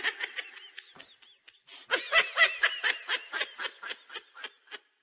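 Laughter in two bouts of quick, pitched pulses: a short one that fades out, then a longer, louder one about one and a half seconds in that tapers off near the end.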